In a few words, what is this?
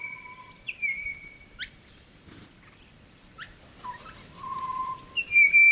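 applause, bird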